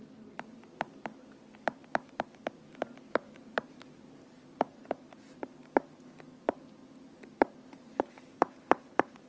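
A stylus tip tapping and clicking on a tablet screen while writing by hand: about twenty short, sharp clicks at an uneven pace, sometimes two or three a second, over a faint steady background hum.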